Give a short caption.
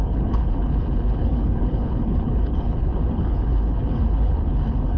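Steady low rumble of a vehicle driving on a gravel road, tyre and engine noise heard from inside the cabin, with a few faint ticks.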